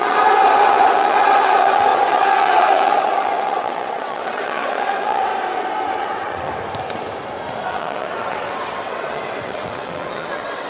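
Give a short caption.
A futsal ball being kicked and bouncing on a sports-hall floor, with children and spectators shouting across the echoing hall.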